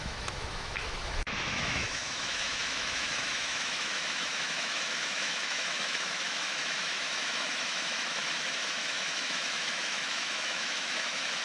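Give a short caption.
Muddy flash-flood water rushing over rocks in a wadi, a steady rush.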